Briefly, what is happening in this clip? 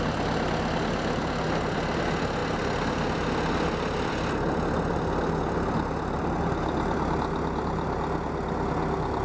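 Heavy diesel engines of tracked earthmoving machines, a Volvo crawler excavator and a Komatsu D50A-15 crawler bulldozer, running steadily under work. The drone continues throughout.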